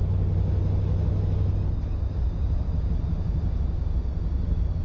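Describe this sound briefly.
A 1948 Mercury's 239 cubic inch flathead V8 running under way with a steady low rumble.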